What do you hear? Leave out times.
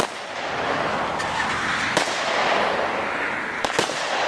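Majestic Fireworks 'Action Zone' 24-shot firework cake firing.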